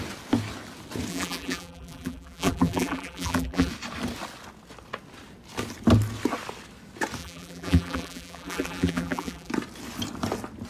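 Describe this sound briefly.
A hand squeezing and pulling apart thick, stringy cotton-style fluffy slime, with sticky crackling and tearing.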